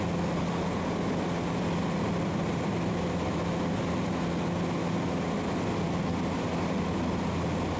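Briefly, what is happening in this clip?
Cessna 150's four-cylinder Continental O-200 engine and propeller running steadily under climb power after takeoff, heard inside the cabin as a loud, even drone.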